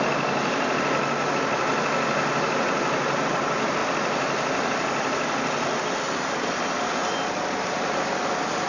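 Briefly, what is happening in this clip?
Steady, loud hiss and rush from a standing Nilgiri Mountain Railway steam locomotive.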